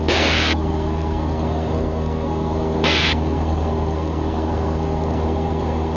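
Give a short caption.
Cessna 172's piston engine and propeller droning steadily at climb power, a constant low hum inside the cabin. A few short bursts of hiss like radio static break in.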